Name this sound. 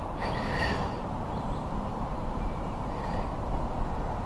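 wind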